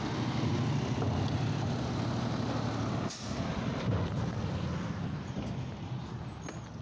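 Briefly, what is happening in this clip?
Automated side-loader garbage truck running as it pulls away, the engine and road noise fading as it moves off down the street.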